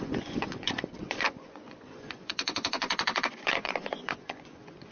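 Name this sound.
mallet and chisel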